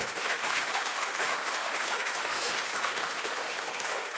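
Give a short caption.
Audience applauding: a dense, steady clatter of many people clapping.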